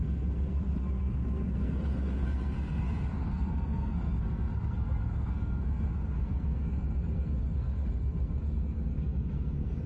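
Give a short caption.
A Jeep's engine and tyres running at speed, heard inside the cabin as a steady low rumble.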